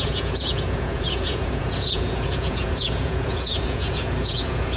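Small birds chirping: short, high, falling chirps repeated about twice a second over a low steady hum.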